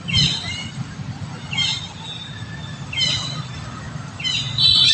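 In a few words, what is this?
animal call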